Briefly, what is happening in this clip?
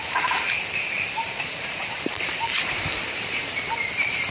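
A few sharp clicks and taps over a quiet outdoor background, with short faint chirps scattered through.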